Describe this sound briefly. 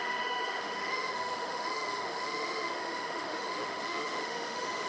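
Breville Barista Express's built-in conical burr grinder running steadily with a held, whining tone as it grinds beans into the portafilter.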